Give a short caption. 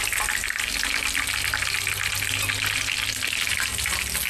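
Chicken pieces frying in hot oil in a wok: a steady, dense crackling sizzle with many small pops.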